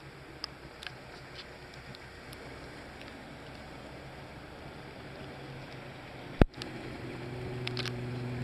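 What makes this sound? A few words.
jeep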